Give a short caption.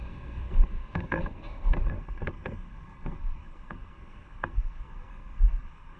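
Motorcycle on the move, heard from a bike- or rider-mounted microphone: a steady rush of wind and road noise with the engine under it, broken by frequent short knocks.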